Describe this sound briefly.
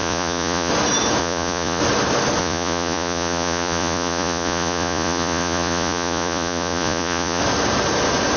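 Steady, unchanging machinery noise, an even hiss and hum with a few faint steady tones.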